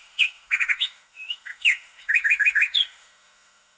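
A bird calling: a string of sharp, high chirps, including two quick runs of four or five notes, that stops a little under three seconds in.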